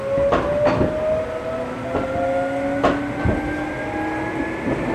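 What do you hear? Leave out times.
Seibu 2000 series field-chopper-controlled electric multiple unit (motor car KuMoHa 2465) pulling away and accelerating, heard from inside the car. Its traction motor and gear whine rises steadily in pitch over the rumble of the wheels.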